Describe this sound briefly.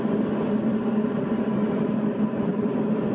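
Diamond DA40's engine and propeller droning steadily, heard from inside the cockpit.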